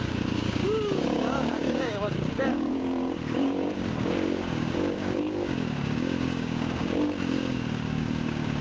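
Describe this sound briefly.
KTM 350 EXC-F single-cylinder four-stroke dirt-bike engine under way on a dirt trail, its pitch rising and falling with the throttle, with knocks and rattles from the bike over rocky ground.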